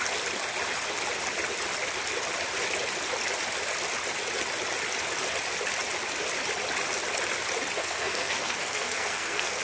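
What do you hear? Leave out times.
Running water: a steady, unbroken rush, as of a stream.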